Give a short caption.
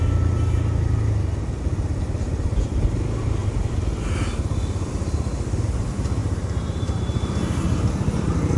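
TVS Raider 125's single-cylinder engine running under way at road speed. Its low drone shifts a few times with the throttle, mixed with wind and road noise.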